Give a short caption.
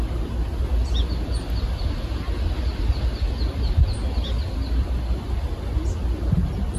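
Small birds chirping.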